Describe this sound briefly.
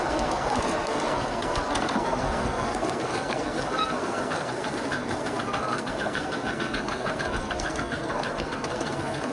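A miniature 1-inch scale ride-on train running along its track, with the wheels clattering and rattling on the rails and the cars rumbling. It slowly grows quieter.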